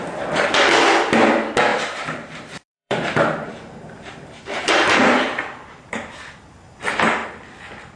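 Skateboard rolling and clacking on a hard floor: several swells of wheel noise with knocks of the board, and a brief dropout about three seconds in.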